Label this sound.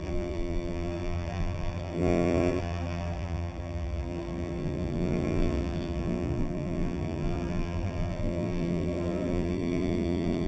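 moped engine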